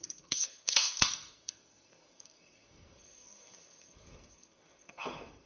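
Aluminium soda cans cracked open by their pull tabs: a few sharp pops about half a second in, each followed by a brief fizz of escaping gas.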